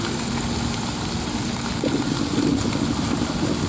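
Steak, onions and peppers sizzling on a flat-top propane griddle, a steady hiss.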